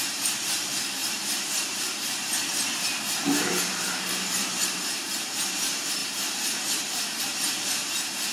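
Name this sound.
coffee roaster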